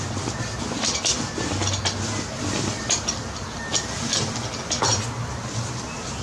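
Light clicks and taps from a small paint roller being worked over cloth and set down on a board, with one sharper tap about five seconds in.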